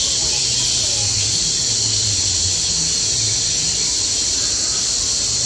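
Steady high-pitched insect chorus, a continuous shrill drone that keeps the same level throughout.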